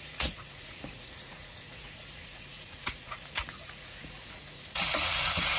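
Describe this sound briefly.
Kitchen shears snipping through wild-pig rib bones in a few sharp snips.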